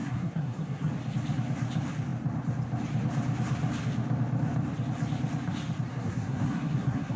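Aztec dance drumming accompanying the dancers: a continuous beat so loud on the phone's microphone that it blurs into a dense, distorted low rumble.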